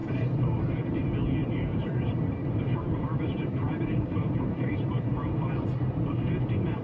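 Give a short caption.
Steady road and engine rumble of a moving car, heard from inside the cabin, with faint, indistinct talk underneath.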